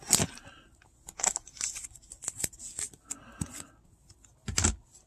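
Clear plastic card sleeve and rigid plastic top loader rustling and clicking in the hands as a trading card is slid back into its holder: a string of short, scattered crinkles and taps with quiet gaps between them.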